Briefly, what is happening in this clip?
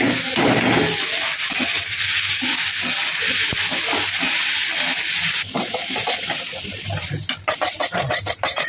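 Onions, tomatoes and whole spices sizzling in oil in a steel kadhai while a steel spatula stirs and scrapes against the pan.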